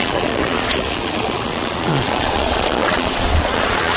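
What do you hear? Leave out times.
Water rushing steadily out of a lake's outflow pipe and pouring down through the brush below it.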